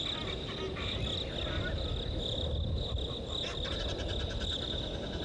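Steady high-pitched chorus of insects such as crickets at dusk, with faster pulsed chirping joining in the second half and a low rumble swelling about three seconds in.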